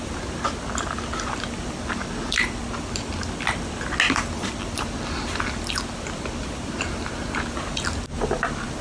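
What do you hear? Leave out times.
Close mouth sounds of chewing soft, sticky Hakka mochi coated in peanut powder, with scattered wet smacks and clicks.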